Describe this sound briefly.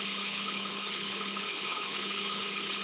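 Personal bullet-style blender running as it blends basil pesto.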